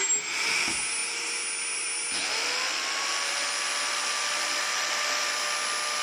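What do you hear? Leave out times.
A vacuum cleaner spins up with a rising whine.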